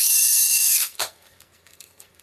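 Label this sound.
electric screwdriver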